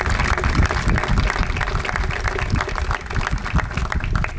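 Audience applauding: many hands clapping at once, thinning out toward the end.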